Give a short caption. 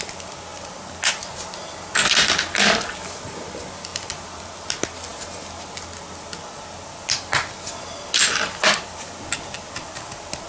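Plastic K'nex rods and connectors clicking as they are snapped together by hand: short, sharp clicks at irregular intervals, sometimes two or three in quick succession.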